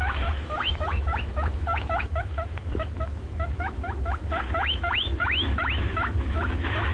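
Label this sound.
lure call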